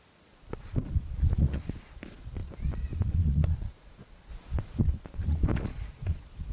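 Sharp knocks and dull thumps from a baseball fielding-and-throwing drill: balls scooped off wet grass and thrown at a plastic trash-can target. There is one loud knock about a second in and two more around five to six seconds in, with low rumbling between them.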